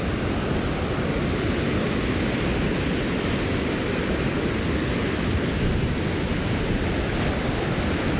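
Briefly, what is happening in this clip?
Ocean surf breaking on a sandy shore, a steady rushing noise, with wind on the microphone.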